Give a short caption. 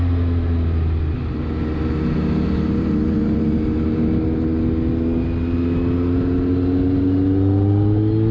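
BMW K1300R's inline-four engine through a Mivv aftermarket exhaust, heard from the rider's seat on the move: the engine note climbs slowly under throttle and drops abruptly several times at gear changes or roll-offs, over a steady low drone.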